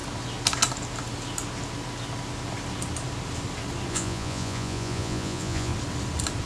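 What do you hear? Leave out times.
Small metal camera parts and tweezers clicking and tapping against a Kodak Retina Reflex IV body as the rewind knob is fitted.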